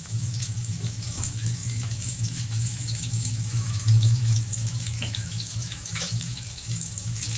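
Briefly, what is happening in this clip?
Pork belly and eggplants sizzling in a grill pan on a gas stove: a steady hiss with scattered crackles and pops of spattering fat.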